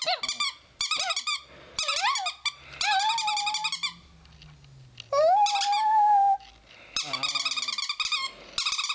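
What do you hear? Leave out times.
Chihuahua howling several times, each howl a drawn-out wavering note that glides in pitch. Between and over the howls a squeaky plush toy is squeezed in many short bursts of rapid squeaks, the loudest sound.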